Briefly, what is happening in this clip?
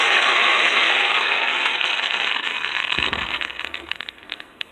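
Fireworks.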